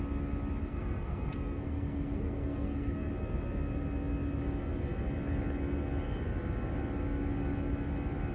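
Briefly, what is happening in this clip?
Steady cabin noise of a jet airliner in flight.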